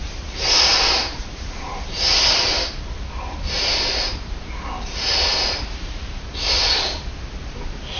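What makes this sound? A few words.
breathing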